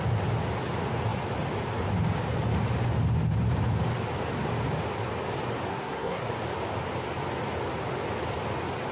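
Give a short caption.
Heavy rain pouring down steadily, a dense, even hiss.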